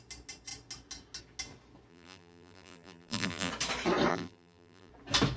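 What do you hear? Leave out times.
Kitchenware being handled: a quick run of about ten light clicks.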